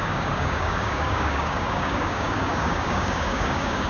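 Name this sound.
traffic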